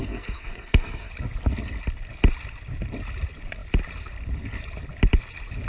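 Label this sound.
water lapping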